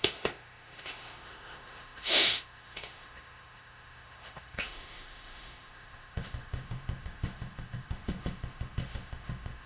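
Two quick mouse clicks at the start, a short loud hiss about two and a half seconds in, then from about six and a half seconds a fast, irregular run of light clicks and taps.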